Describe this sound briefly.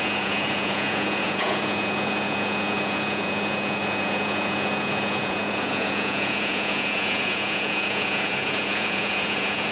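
FMB Omega hydraulic semi-automatic band saw running steadily, its blade cutting through solid metal bar, with a constant hum and high whine.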